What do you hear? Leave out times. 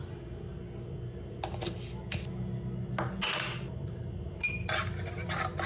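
Kitchen sounds of cooking: scattered clinks and knocks of utensils on plates and a pot, with a wooden spoon stirring a thick stew.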